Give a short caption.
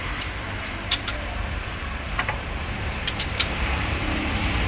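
Scattered sharp metal clicks from a socket and ratchet slowly turning an old steel head bolt into a damaged head-bolt hole in the engine block, cleaning up the threads.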